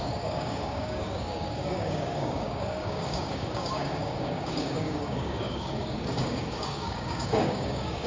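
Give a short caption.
Battery-powered electric RC on-road racing cars lapping a track: the high whine of their motors rises and falls as they pass, over a steady background noise.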